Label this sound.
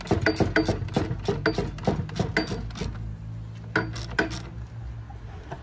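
hand tool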